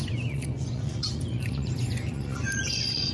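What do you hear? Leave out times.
Small birds chirping in short calls.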